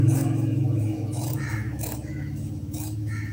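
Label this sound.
scissors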